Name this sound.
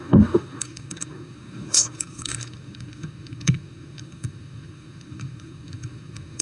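handling noise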